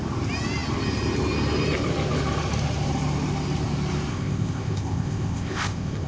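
A steady low rumble of outdoor background noise, like distant road traffic. From about half a second to two seconds in come several short, high, squeaky calls, and near the end there is a single sharp click.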